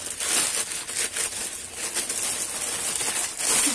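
Rustling and crinkling as a new tote bag, its handles wrapped and its paper tag attached, is handled and lifted, with a louder rustle near the end.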